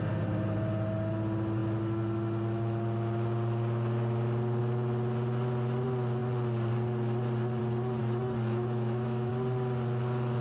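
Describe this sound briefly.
Unlimited hydroplane's turbine engine running at racing power, heard onboard.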